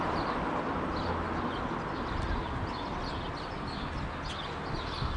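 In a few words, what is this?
bird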